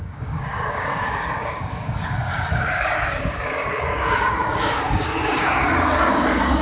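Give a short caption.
Lion Air Boeing 737-8GP jet airliner on final approach with its landing gear down, engine noise building steadily louder as it nears overhead. A low wind rumble on the microphone sits underneath.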